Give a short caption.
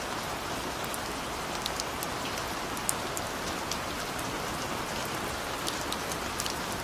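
Steady rain falling: an even hiss with many scattered sharp ticks of single drops.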